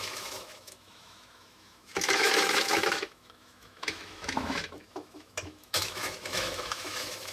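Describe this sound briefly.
Ice cubes spooned into the bucket of an electric ice cream maker, clattering against each other and the canister in about five separate bursts.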